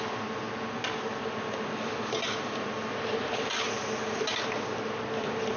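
Hard vegetables cooking in a wok with a little water over a high gas flame: a steady hiss of the burner and the cooking vegetables, broken by a handful of sharp clicks and knocks of a utensil against the wok.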